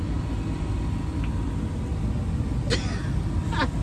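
Steady low rumble of a moving car heard from inside the cabin, with a few faint voices in the background.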